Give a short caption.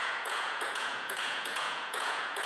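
Table tennis ball being struck back and forth by bats and bouncing on the table in a steady rally, a quick, even run of sharp clicks.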